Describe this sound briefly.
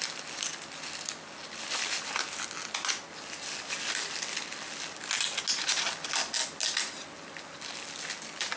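Thin plastic wrap and disposable plastic gloves crinkling as hands peel protective film off a power adapter and its plug pieces.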